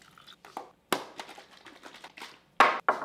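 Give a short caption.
Kitchen cookware and utensils being handled: a string of separate clatters, clinks and knocks of metal, trays and bowls, with a few short stretches of hiss.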